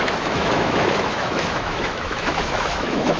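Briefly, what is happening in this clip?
Wind buffeting the microphone over shallow water sloshing against a kayak's hull as it is pushed off a sandy beach.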